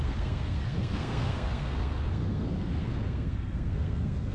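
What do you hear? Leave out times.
Wind buffeting the microphone over the wash of surf against the shore rocks.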